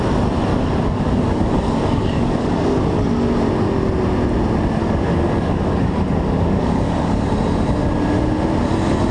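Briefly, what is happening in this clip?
Stock car race engine running hard on an oval track, loud and continuous. Its pitch slowly rises and falls through the laps as the throttle is lifted and reapplied.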